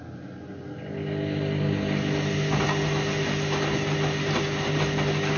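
Candy Grand'O Vita washing machine: a click, then the drum motor starting to turn the heavy, sudsy load, its hum building over about a second and then running steadily.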